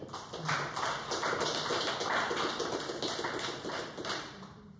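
Audience applauding: a room of people clapping, swelling within the first second and dying away in the last second or so.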